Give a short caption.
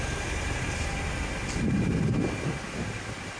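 City street ambience.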